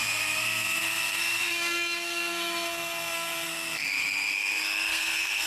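Dremel rotary tool running with a steady high whine as it drills a hole through a cockle shell. Its pitch shifts a couple of times as the bit bears on the shell, then falls away near the end as the tool winds down.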